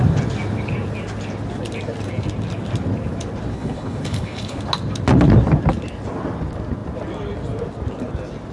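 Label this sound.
ambience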